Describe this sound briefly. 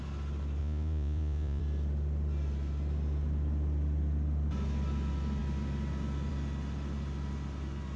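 Kubota B2601 compact tractor's three-cylinder diesel engine running steadily while the tractor drives through snow, its tone shifting abruptly in pitch and level a few times.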